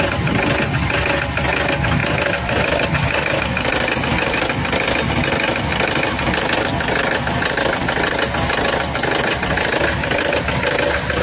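Mercedes-Benz M111 four-cylinder petrol engine idling with a rapid knocking from inside the engine. The owner places the knock low at the second piston rather than up in the valve gear, and it persists with new hydraulic lifters and a new oil pump fitted.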